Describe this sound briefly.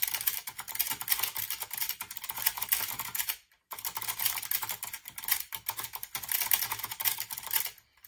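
Fast touch-typing on a BenQ 6312-TA keyboard with Acer clicky leaf-spring-over-membrane switches.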